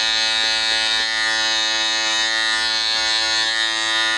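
Cordless electric hair clipper with a 1.5 guard attached, running with a steady buzz as it is worked up through short hair at the side of the head.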